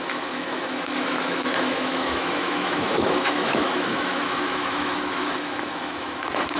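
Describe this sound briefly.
Car rear door being opened.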